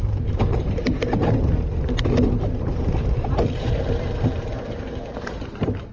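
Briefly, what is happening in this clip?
Steady low rumble of wind and tyres on asphalt picked up by a GoPro mounted on the front of a gravel bike while riding, with scattered light clicks.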